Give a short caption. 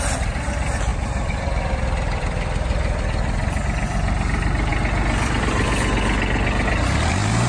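Kubota B26 compact tractor's three-cylinder diesel engine running steadily at low speed.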